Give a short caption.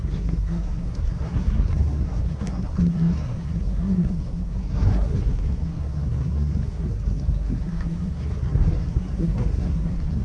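Boat's outboard motor running with a steady low drone, with wind on the microphone.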